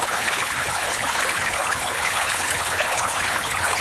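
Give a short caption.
The Tanew river rushing over low rocky cascades: a steady, even water noise.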